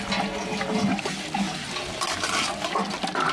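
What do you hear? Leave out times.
Stainless steel plates, bowls and pots clattering and scraping as they are washed by hand, with a soot-blackened pot being scrubbed, over water running from a tap.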